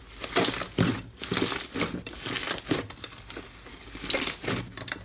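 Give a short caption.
Thick slime being squeezed, stretched and kneaded by hand on a plate, making irregular sticky pops and crackles.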